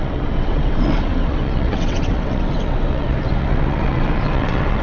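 A portable air conditioner's fan and compressor run steadily inside a closed car cabin, a constant hum and rush of air, with the car's engine idling underneath.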